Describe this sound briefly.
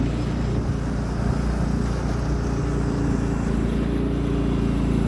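Cub Cadet 2166 lawn tractor engine running steadily while the tractor drives with its front plow blade.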